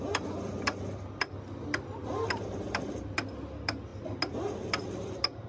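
Steady hammer strikes on steel, evenly spaced at about two a second, each a sharp ringing tap, over a low steady hum.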